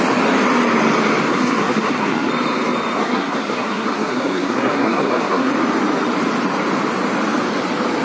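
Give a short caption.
Road traffic on a city street.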